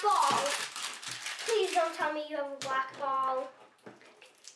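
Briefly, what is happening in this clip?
Crackling and tearing of plastic wrapper layers being peeled off toy surprise balls by hand, in a run of short crinkles and rips, with brief child voices in between.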